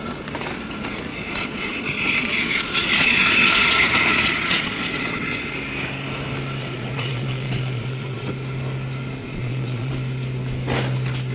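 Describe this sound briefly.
Battery-powered Thomas the Tank Engine toy train's small motor whirring as it runs on plastic track, with light clicks from the wheels.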